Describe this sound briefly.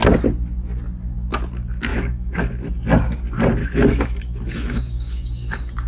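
Scattered knocks and clicks of gear being handled in a small boat.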